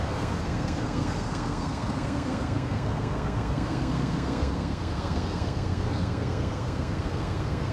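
Steady road traffic noise, with a low engine hum coming up near the end.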